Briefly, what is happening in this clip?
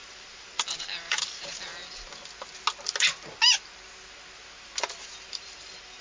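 Scattered light clicks and taps of craft supplies being handled on a tabletop.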